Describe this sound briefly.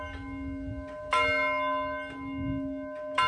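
Large hanging bell rung by hand.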